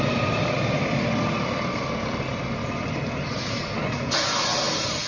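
Rear-loading diesel garbage truck running steadily, with a loud hiss of released air from its air brakes starting a little over four seconds in and lasting about a second.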